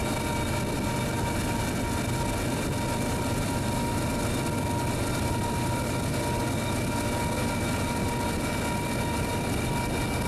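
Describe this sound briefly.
GE ES44AC diesel-electric locomotive running steadily under power. A low engine rumble sits under a steady high whine, mixed with the road and wind noise of a car pacing alongside.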